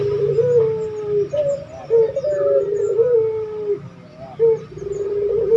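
Barbary dove (puter) cooing over and over: each coo is a short note followed by a long, slightly falling drawn-out note, repeated about every second and a half.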